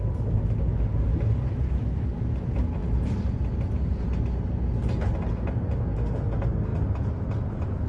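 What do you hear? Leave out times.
Mercedes-Benz Citaro G C2 articulated bus heard from inside at the front, its engine running and road noise steady as it pulls away and drives.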